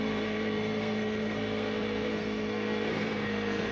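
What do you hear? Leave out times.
Engine of an off-road vehicle running steadily as it is ridden down a rough dirt road, over a steady hiss of noise.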